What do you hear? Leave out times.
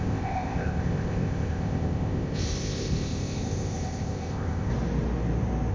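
Running noise inside a Yokohama Municipal Subway 4000-series car: a steady rumble of wheels on rail with faint steady motor tones.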